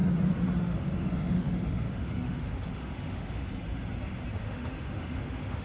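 Low rumble of a passing motor vehicle, its humming engine note fading out about one and a half seconds in over steady background traffic noise.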